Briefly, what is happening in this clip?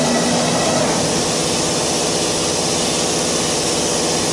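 Omni 2030 ATC CNC router running.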